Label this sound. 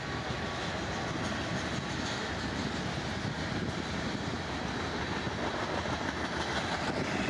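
freight train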